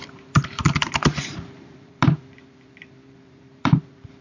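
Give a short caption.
Typing on a computer keyboard in short runs.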